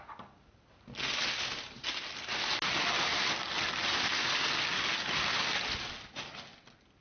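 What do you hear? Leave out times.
Clear plastic parts bag crinkling as gloved hands handle and open it. There are two spells.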